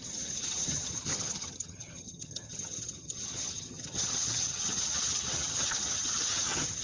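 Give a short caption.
Handling noise: crinkly plastic wrapping rustling as a cowrie-shell strand is lifted and moved.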